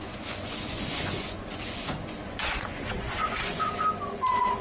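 A run of short, clear whistled notes stepping down in pitch, starting about three and a half seconds in. Before it come a couple of knocks.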